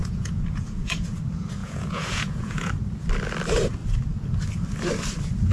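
Backpacking pack being fitted after it is shouldered: nylon straps and webbing rustle in short pulls, with one sharp buckle click about half a second in. Low wind rumble sits on the microphone throughout.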